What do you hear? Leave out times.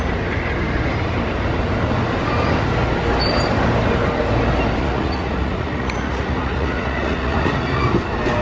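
Amtrak Superliner bilevel passenger cars passing close at speed, their wheels rumbling and clattering on the rail.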